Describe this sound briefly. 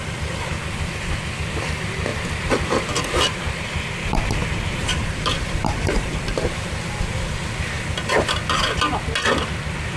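A metal ladle stirring pangasius fish pieces in an aluminium pot, clanking against the pot's side now and then.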